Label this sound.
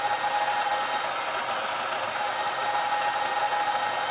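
milling machine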